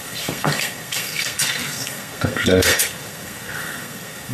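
A few light clicks and taps of small objects handled on a tabletop: one about half a second in, then a quick cluster about a second later.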